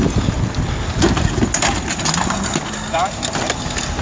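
Wind buffeting the microphone on a moving e-bike, loud at first and easing off as the bike slows, with a few sharp clicks and rattles.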